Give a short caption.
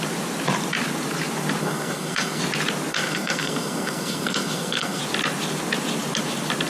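Scattered light clicks and metal knocks of an air rifle's screw-on silencer being handled and fitted back onto the threaded barrel.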